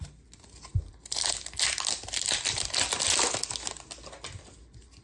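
Foil wrapper of a 2022-23 SP Authentic hockey card pack being torn open and crinkled: a dense crackle lasting about two and a half seconds, starting just after a soft knock about a second in.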